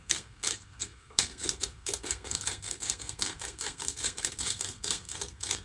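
Hand pepper mill being twisted, grinding black peppercorns with a rapid, uneven run of crackling clicks that stops near the end.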